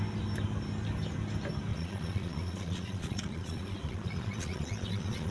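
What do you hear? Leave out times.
A motor running steadily with a low, even hum, with a few faint knife clicks as watermelon is sliced and set down.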